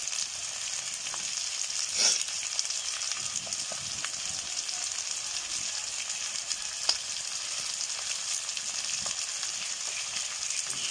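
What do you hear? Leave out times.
Country chicken masala frying in oil in an iron kadai: a steady sizzle with fine crackling, and a few sharp pops.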